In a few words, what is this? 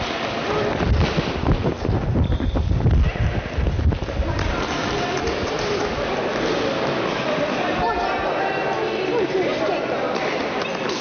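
footsteps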